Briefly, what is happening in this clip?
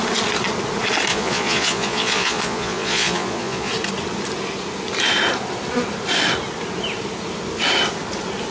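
Honeybees buzzing in a steady, dense hum around their open comb while it is swept with a leafy twig. Short rustles and brushing noises come through the hum.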